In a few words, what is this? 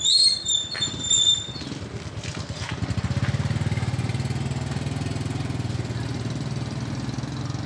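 engine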